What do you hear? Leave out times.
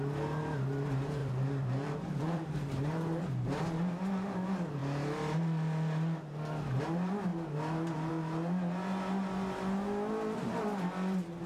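Skoda Favorit 136 L rally car's 1.3-litre four-cylinder engine at full stage pace, heard loud from inside the cabin.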